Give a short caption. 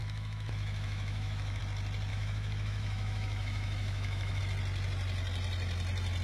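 Powertrac 4455 tractor's diesel engine running steadily under load as it pulls a tillage implement through the soil, growing louder as the tractor comes close.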